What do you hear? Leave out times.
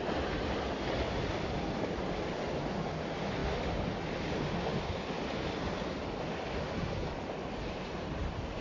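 Steady rushing and splashing of water from an artificial rock waterfall falling into a pool, with wind buffeting the microphone.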